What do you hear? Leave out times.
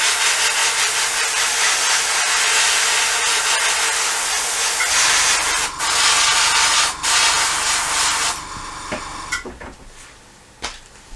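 Hairspray being sprayed onto a plastic scale model, a long steady hiss broken by a few short pauses, laying a layer for hairspray paint chipping.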